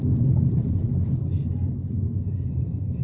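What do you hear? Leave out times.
Cabin noise of a car driving: a steady low rumble of engine and tyres on the road.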